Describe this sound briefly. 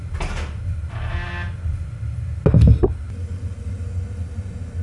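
Steamer pot and its lid being handled: several sharp knocks and clatters of ceramic and metal cookware.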